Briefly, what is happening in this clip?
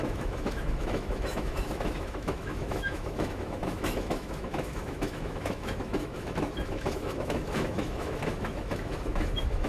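Grand Canyon Railway train rolling along behind steam locomotive 4960: wheels clicking and clattering on the rails and the cars clanking over a steady low rumble.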